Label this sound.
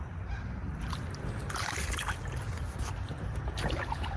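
bird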